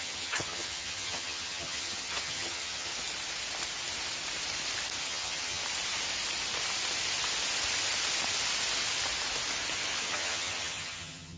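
Steady hiss like rain falling on leaves, with a few scattered sharp ticks. It grows slightly louder, then drops away abruptly near the end.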